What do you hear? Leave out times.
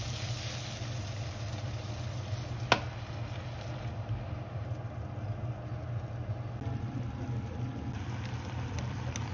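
Chicken piccata sizzling in a frying pan: a steady hiss over a low hum.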